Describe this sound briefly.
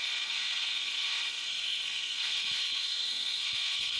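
Homemade nonlinear-inductance generator circuit giving off a high hissing buzz from its coils as it is tuned.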